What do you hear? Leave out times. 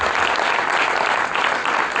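Audience applauding for the performers.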